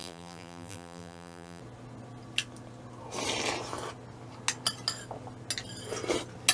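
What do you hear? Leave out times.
Cutlery clinking and tapping against dishes during eating: a few scattered light clicks.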